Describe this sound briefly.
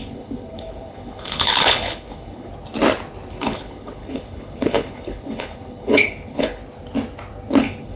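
Close-up mouth sounds of eating a pisang goreng (fried banana fritter).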